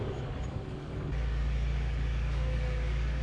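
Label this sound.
skid steer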